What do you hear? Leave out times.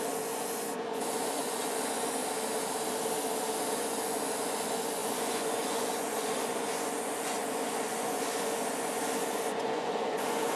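Spray booth extractor fan running with a steady hum, under the hiss of an airbrush spraying paint onto small model-car parts. The high hiss drops out briefly a few times.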